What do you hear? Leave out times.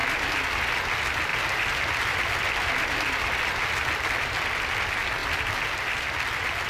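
Large audience applauding in a standing ovation.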